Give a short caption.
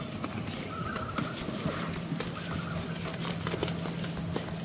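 Birds chirping and calling outdoors.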